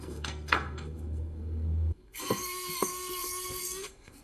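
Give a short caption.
Rusty diecast model car being taken apart by hand: small metal parts click, tap and scrape against each other and the tabletop.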